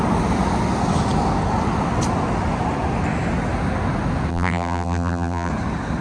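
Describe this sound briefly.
City street traffic: cars and other vehicles running past in a steady stream.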